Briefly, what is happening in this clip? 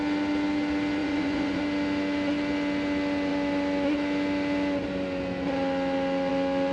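IndyCar 2.2-litre twin-turbo V6 at full throttle, heard from the onboard camera: a steady high-revving engine note holding its pitch.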